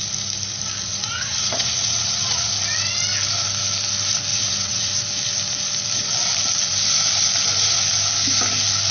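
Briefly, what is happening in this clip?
Sliced shallots sizzling in hot oil in a non-stick pan while a wooden spatula stirs them.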